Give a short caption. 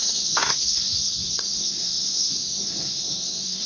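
Insects chirping steadily in a continuous high chorus.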